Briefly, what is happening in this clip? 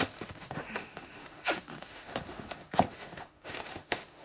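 Scissors cutting packing tape on a cardboard box and the tape tearing away, with the cardboard flaps scraping and crackling. Irregular snaps and crinkles throughout.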